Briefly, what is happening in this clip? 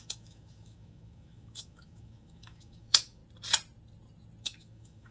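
Crab leg shells cracking and snapping by hand in a series of short, sharp clicks with quiet gaps between them.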